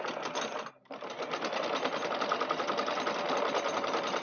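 Electric anchor windlass hauling in chain, with a fast, loud clatter of links. It stops for a moment about a second in, then runs again until just before the end, where there is one sharp click.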